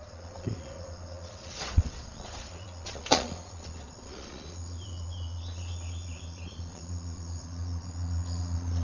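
A steady high-pitched chorus of insects shrilling over a low rumble, with two sharp knocks about one and a half and three seconds in and a short run of chirps about four and a half seconds in.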